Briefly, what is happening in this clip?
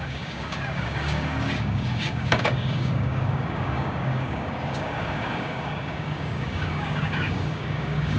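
A metal utensil scraping and knocking against a steel frying pan as cooked sardines are emptied onto a plate.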